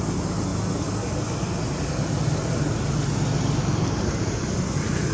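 Steady low rumbling drone with a faint hum underneath, holding an even level throughout.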